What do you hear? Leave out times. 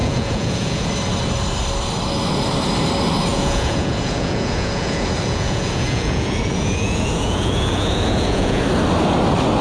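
F/A-18's twin jet engines whining on the carrier catapult.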